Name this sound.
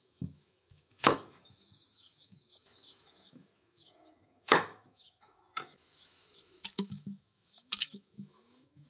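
knife chopping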